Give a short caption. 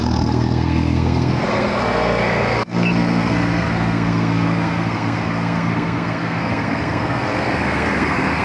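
Road traffic passing close.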